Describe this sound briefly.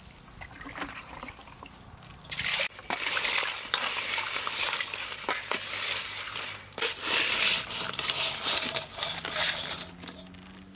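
Live crabs clattering and scraping in a metal bowl as they are handled: bursts of dry clicks and scratches of shells and claws on the metal.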